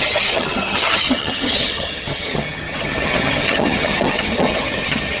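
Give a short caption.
A 1955 Kp4 narrow-gauge steam locomotive chuffing as it rolls past, each exhaust beat a short hiss of steam.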